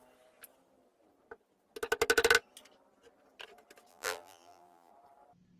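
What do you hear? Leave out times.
Hammer rapidly tapping small nails through plywood into a wooden door frame, in four quick runs of strikes with a few single knocks between them.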